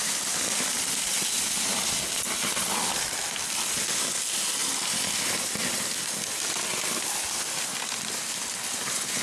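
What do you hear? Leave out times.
Dog sled runners gliding over snow behind a running husky team: a steady hiss full of fine crackling.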